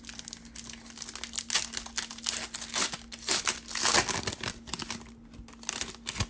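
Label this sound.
foil wrapper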